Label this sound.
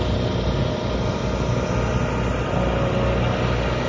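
engine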